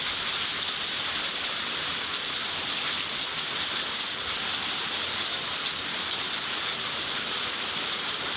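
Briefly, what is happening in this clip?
Steady heavy rain pouring onto tree leaves, lawn and garden plants, a dense even hiss with no thunder.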